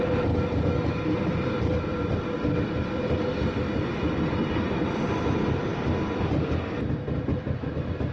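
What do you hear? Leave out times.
Glacier Express train running on its rails, heard from aboard: a steady rumble of wheels and carriage, with faint whining tones that drift slowly in pitch.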